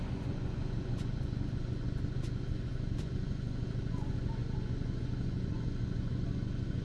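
Steady drone of a motor vehicle's engine and road noise, unchanging in pitch, with a few faint ticks.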